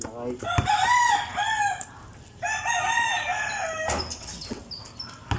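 A rooster crows twice, each crow lasting about a second and a half, with a few short sharp thumps in between and after.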